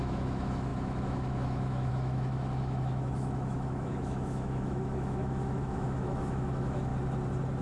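Inside the saloon of a Bristol RELH6L coach under way, its Leyland O.680 six-cylinder diesel engine drones steadily, together with road noise.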